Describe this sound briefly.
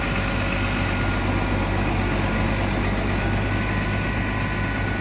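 Farm tractor's diesel engine running steadily, with a steady high whine over the rumble.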